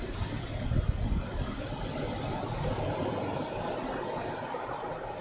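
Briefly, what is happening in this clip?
Ocean surf.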